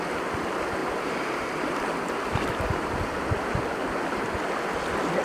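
Shallow stream flowing over riffles, a steady rushing, with a few light bumps of wind on the microphone.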